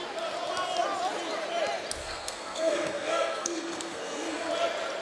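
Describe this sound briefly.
A basketball is dribbled on a hardwood court, a few low thuds standing out, amid a continuous mix of crowd and player voices echoing in an arena.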